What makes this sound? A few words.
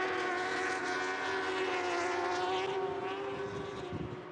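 racing motorcycle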